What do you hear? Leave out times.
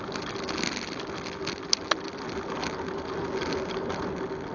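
Bicycle rolling along a paved road, heard from a camera mounted on the bike.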